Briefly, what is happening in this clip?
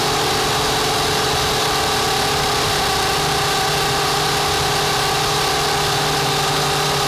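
Steady whine and hum of a drone's motors and propellers, heard close up from the camera on board as it hovers and drifts, holding an even pitch.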